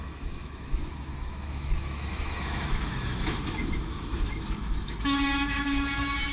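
Wind buffeting and road rumble while riding a motorcycle. About five seconds in, a vehicle horn sounds one steady note for about two seconds.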